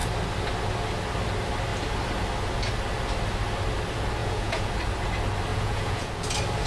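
A few faint, scattered clicks and taps from a PTFE Bowden tube being handled and pushed into a 3D printer's fittings, with a small cluster near the end, over a faint steady hum.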